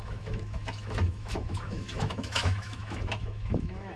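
Water splashing and slapping against a small fishing boat's hull, with scattered knocks on the boat, as a fish is hauled over the side, over a steady low hum.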